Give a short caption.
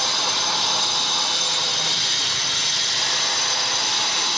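Vertical milling machine cutting a steel block clamped in a machine vise: a loud, steady machining noise.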